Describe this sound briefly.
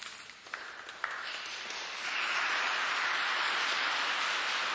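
Audience applauding.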